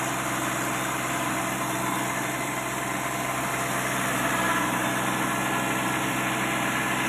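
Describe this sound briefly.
Kubota 21 hp compact tractor's diesel engine running steadily under load while its rear rotavator churns the soil between grass rows.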